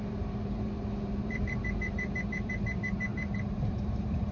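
Hyundai Elite i20's engine idling steadily while the car reverses. From about one and a half seconds in, a rapid run of short high beeps, about five a second, sounds for some two seconds from the car's reversing warning.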